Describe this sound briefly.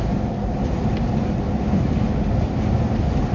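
Steady engine drone and tyre rumble of a vehicle cruising at motorway speed, with a few faint clicks.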